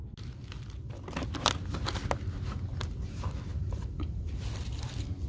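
Flexible aluminium foil duct crinkling and crackling in the hand as it is worked onto a diesel heater's metal outlet collar. The crackles are scattered and irregular, with one sharper crackle about one and a half seconds in.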